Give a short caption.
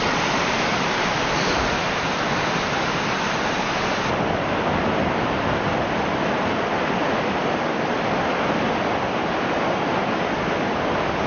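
Steady rushing of water pouring over a reservoir overflow weir.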